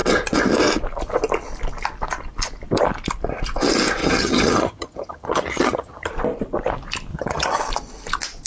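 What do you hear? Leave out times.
Close-up eating sounds: chewing a mouthful of rice and raw marinated swimming crab, sucking meat and roe from the shell, and crunching as the crab legs are cracked apart. The sounds are irregular crunches, clicks and slurps throughout.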